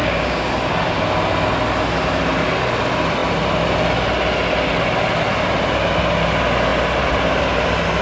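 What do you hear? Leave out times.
Steady machine hum from a parked Boeing 737 and the ground equipment around it, with several held tones over a low drone.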